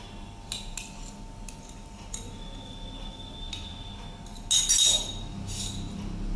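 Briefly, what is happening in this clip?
Scattered light clinks of kitchen utensils against a glass mixing bowl while brown sugar is being added.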